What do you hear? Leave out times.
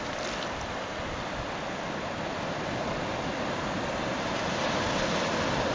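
Ocean surf washing up and back over a sandy beach at the water's edge.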